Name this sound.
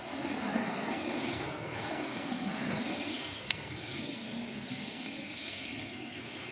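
flare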